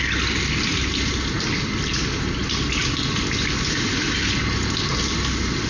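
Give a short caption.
Handheld shower sprayer running steadily into a shampoo basin, water splattering on a reclined person's face and wet hair as a hand rinses the cleanser off the skin.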